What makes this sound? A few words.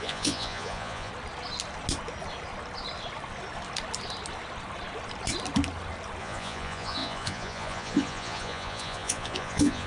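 plastic bricks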